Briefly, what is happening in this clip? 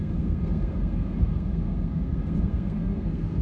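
Airbus A320 cabin noise while rolling along the runway after landing: a steady low rumble from the wheels and airframe, with the engines' even hum and several steady whining tones over it.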